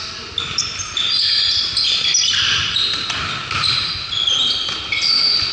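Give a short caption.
Basketball game on a hardwood gym floor: sneakers squeaking and the ball bouncing.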